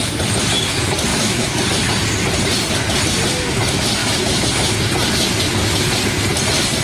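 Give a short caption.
Loaded coal hopper wagons of a long freight train rolling past, their steel wheels clattering over the rail joints in a steady clickety-clack.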